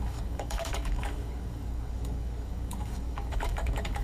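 Computer keyboard keystrokes: a quick run of taps about half a second to a second in, then a few scattered key presses near the end, over a steady low hum.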